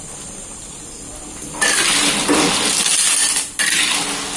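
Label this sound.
stirring pot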